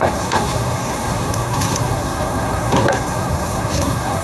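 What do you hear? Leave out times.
Metal tongs clicking against a cast-iron grill grate as glazed beef ribs are lifted off.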